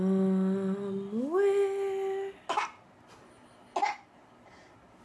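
A woman's drawn-out vocal moan held on a low note, then sliding up about an octave and held, like mock crying; then two short coughs about a second apart, the second the loudest.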